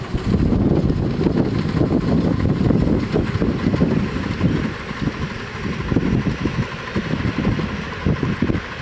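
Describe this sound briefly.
Small ride-on tramway locomotive running on light rail track, growing louder as it approaches.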